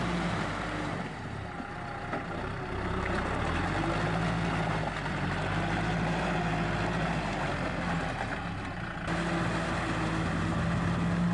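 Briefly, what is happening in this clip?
Kubota M6040 tractor's diesel engine running steadily under load while the tractor tills a flooded rice paddy.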